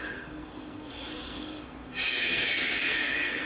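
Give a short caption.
A man's slow, deep breathing, in through the nose and out through the mouth.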